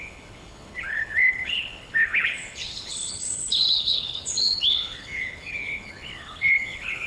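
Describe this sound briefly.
Several birds chirping and calling in a busy, overlapping chorus of short high phrases, with brief lulls now and then.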